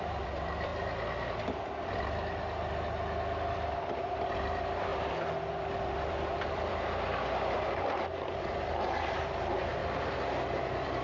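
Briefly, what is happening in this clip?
Rock crawler buggy's engine working under load as it climbs a steep, twisting rock chute, the engine note rising and falling with the throttle, over a steady whine.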